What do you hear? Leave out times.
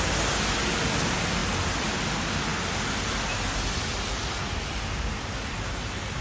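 Steady city traffic noise with a low rumble.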